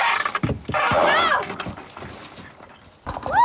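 A young child's wordless squeals, each rising then falling in pitch, twice, while swinging, with wind rushing over the phone's microphone in the first second or so and a few light handling knocks.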